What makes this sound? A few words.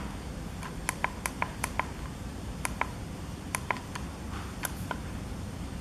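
button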